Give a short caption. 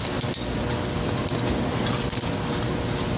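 Small metal parts and hand tools clinking and tapping against each other and the workbench, in scattered sharp clicks.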